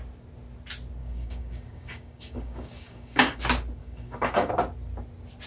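Light knocks and scrapes of a wooden board being handled and set against a wooden table: a faint knock about half a second in, two sharper knocks just past halfway, then a short run of clicks and scraping, over a steady low hum.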